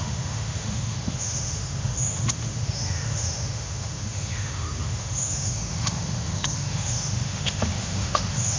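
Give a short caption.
Forest ambience.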